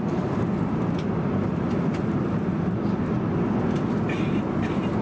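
Jet airliner cabin noise in flight: a low, steady rush.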